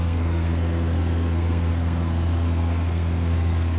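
Steady drone of a Super Decathlon's four-cylinder Lycoming engine and propeller at constant power in flight, heard from inside the cockpit.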